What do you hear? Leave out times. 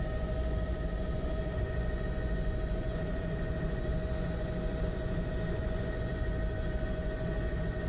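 Steady, unchanging engine drone with a deep rumble and a few held tones.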